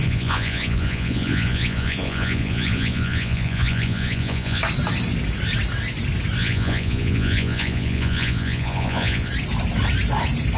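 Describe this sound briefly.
Insects chirping outdoors in a rapid, high-pitched pulse that never lets up, over a low background rumble. Three sharp clicks stand out.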